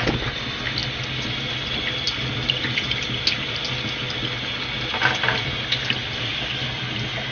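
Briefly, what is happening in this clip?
Kitchen tap running into a stainless-steel sink, a steady splashing hiss.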